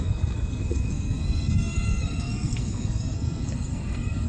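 Small electric motor and propeller of a ZY-320 remote-control foam plane flying high overhead: a thin, insect-like whine that shifts slightly in pitch, over a low rumble of wind on the microphone.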